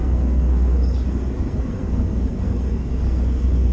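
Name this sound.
moped ride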